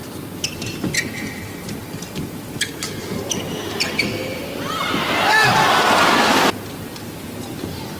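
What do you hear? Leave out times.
Badminton rallies in an arena: sharp cracks of rackets hitting the shuttlecock and brief squeaks of shoes on the court.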